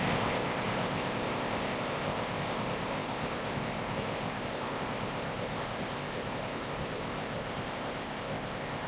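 Mountain creek rushing steadily over rocks and small rapids.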